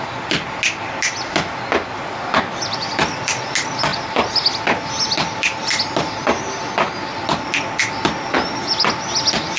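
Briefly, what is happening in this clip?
Body percussion.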